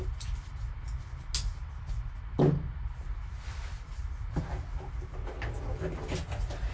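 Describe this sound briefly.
Cardboard card box handled and set down on a table: a series of separate knocks and thumps.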